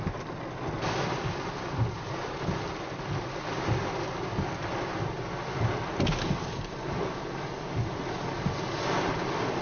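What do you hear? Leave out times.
Gusty tropical-storm wind with rain, swelling and easing several times, and the wind buffeting the microphone in low rumbles.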